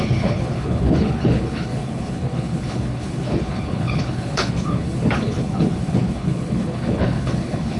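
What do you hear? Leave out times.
Korail Mugunghwa-ho passenger train running at speed, heard from inside the carriage: a steady low rumble with a few sharp knocks of the wheels over rail joints.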